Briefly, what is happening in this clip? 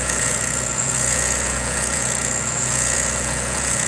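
Milling machine spindle running.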